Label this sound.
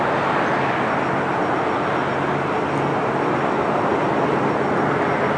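engine noise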